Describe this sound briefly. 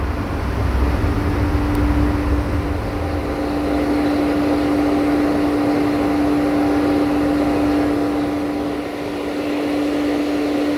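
MTU-engined 060-DA diesel-electric locomotive standing at idle.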